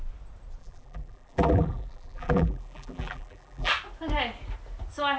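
Scrap wooden boards set down on a wooden plank table: two loud hollow thunks about a second apart, then a few lighter knocks, after faint footsteps.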